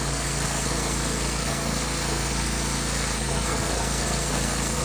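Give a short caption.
Gas-engine pressure washer running steadily under load, its high-pressure water jet hissing against vinyl siding.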